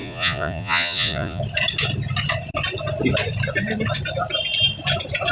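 Irregular light metallic clicks and taps of hand tools working the release-finger adjusting bolts of a tractor's dual-clutch pressure plate, several a second and thickening near the end.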